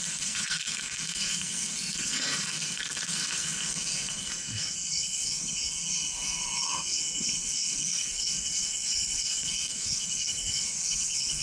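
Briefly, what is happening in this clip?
Night insects.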